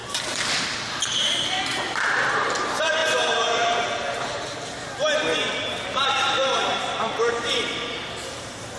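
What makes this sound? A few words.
badminton racket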